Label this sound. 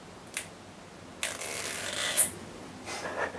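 comb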